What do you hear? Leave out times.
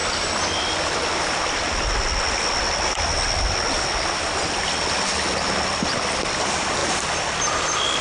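Shallow river flowing over riffles: a steady wash of water, with a thin, steady high whine over it for most of the time and a few sharp clicks.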